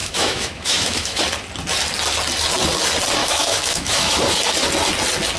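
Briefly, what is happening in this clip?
Plastic mailer bag and packaging rustling and crinkling as a parcel is torn open and handled.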